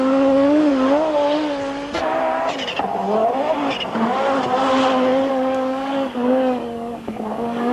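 Audi Quattro Group B rally car's turbocharged five-cylinder engine at high revs, its note rising and falling with throttle and gear changes. There is a sudden change about two and a half seconds in, then a quick rising rev.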